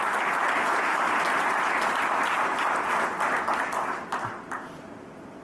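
Audience applauding, starting at once and dying away about five seconds in.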